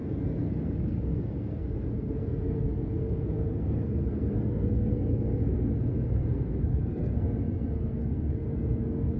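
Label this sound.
truck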